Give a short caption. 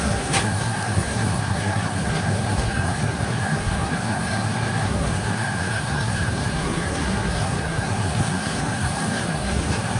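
Dakgalbi simmering in a non-stick wok as a wooden spatula stirs it, over a steady mechanical drone.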